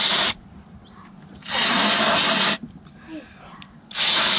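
Aerosol starter fluid sprayed into the air intake of a 1999 Evinrude Ficht 150 outboard: three short hissing bursts about two seconds apart. The engine is being primed for a cold start.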